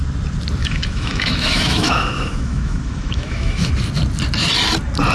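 Fillet knife cutting and scraping through a fish fillet in several short, irregular strokes, working through the pin bones and skin.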